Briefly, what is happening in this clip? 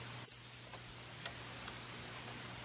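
Green-winged saltator (trinca-ferro) singing.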